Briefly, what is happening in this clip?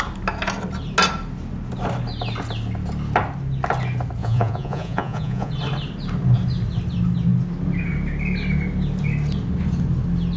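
Caged birds chirping in short, repeated calls, with a few sharp clinks of cutlery or dishes.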